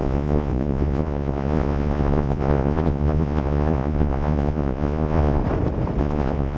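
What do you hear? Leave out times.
Wind buffeting the mountain bike's camera microphone at speed, over the rumble of knobby tyres on a dirt trail and small rattles and knocks from the bike.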